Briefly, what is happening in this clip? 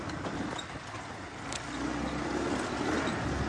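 ATV (quad bike) engine running as it rides along a dirt track.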